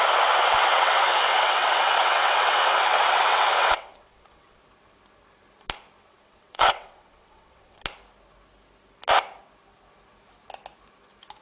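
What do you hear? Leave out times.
Steady hiss from a 10-metre FM handheld radio's speaker as it receives the 29 MHz repeater.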